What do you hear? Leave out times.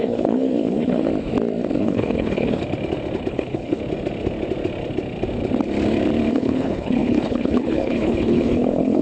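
Dirt bike engine running under load, its pitch rising and falling again and again as the throttle is opened and closed, with frequent short knocks and clicks throughout.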